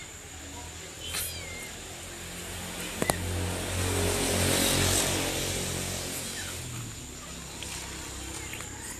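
Black-capped lory giving short, squeaky calls that fall in pitch, once at the start and again about a second in. After a sharp click, a low droning hum swells and fades over the middle few seconds and is the loudest sound.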